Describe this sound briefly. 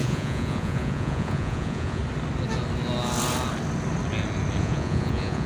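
Steady engine and road noise inside a moving car's cabin, heaviest in the low end.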